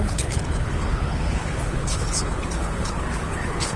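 A steady low rumble of background noise, with a few faint clicks over it.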